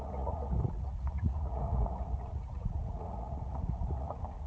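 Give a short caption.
River water heard underwater: a steady low rumble with wavering gurgling.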